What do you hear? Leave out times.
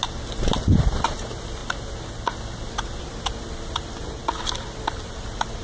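Male common blackbird pecking at rolled oats in a plastic bowl: irregular sharp clicks of its bill striking the flakes and the bowl.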